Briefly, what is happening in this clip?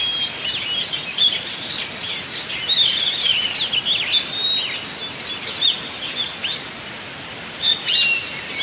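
Small birds chirping, with short high calls scattered throughout over a steady background hiss.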